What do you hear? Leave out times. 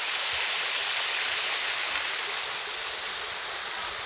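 Thin waterfall falling onto rocks and into a small pool.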